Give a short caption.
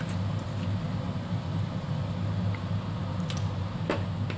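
Scattered knocks and clinks of a wooden spoon and a plastic bowl against a stainless steel stockpot as fish pieces are added to boiling soup.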